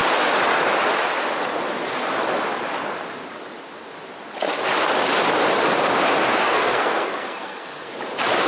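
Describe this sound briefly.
Surf.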